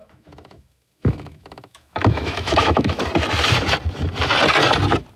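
A thump, then about three seconds of loud rubbing and bumping close to the microphone: the camera being handled and covered.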